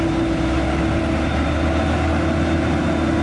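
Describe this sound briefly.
Steady, loud drone of a Claas Jaguar 950 forage harvester at work chopping maize, mixed with the engine of a Fendt tractor pulling a silage trailer alongside as it passes close by.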